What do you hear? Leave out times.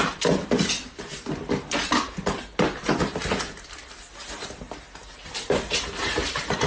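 Cardboard boxes being handled and taped shut with a packing-tape dispenser: irregular knocks, taps and scrapes, with the rasp of tape pulled off the roll.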